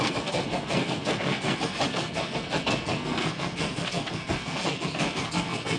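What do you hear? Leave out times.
Steam locomotive running at speed.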